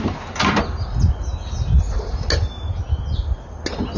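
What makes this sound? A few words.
wire cutters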